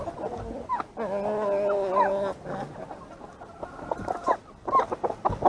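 A flock of roosters and hens clucking and calling, with one long drawn-out call about a second in and a run of short clucks near the end.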